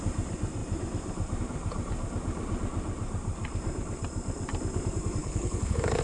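Motorcycle engine running at low revs with an even pulsing beat. A little over five and a half seconds in, the engine note picks up and steadies as it speeds up.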